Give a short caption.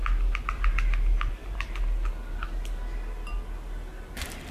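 Silicone spatula mixing batter with melted chocolate in a glass bowl.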